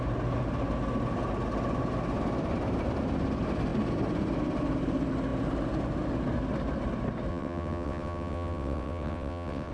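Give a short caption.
British Rail Class 08 diesel-electric shunter's engine running as it hauls a short passenger train, with wheels clattering on the track.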